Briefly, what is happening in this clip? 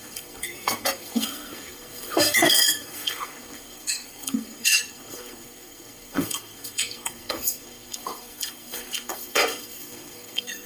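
Eating at a table: a spoon and dishes clink and clatter now and then, with chewing in between.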